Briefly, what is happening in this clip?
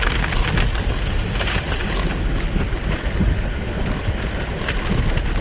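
Wind buffeting a moving microphone with a heavy low rumble, over a steady hiss of tyres rolling through wet slush and thin snow on a paved path. The hiss eases a little in places.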